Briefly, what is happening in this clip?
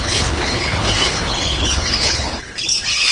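Wild birds chirping and calling, with some short falling whistles.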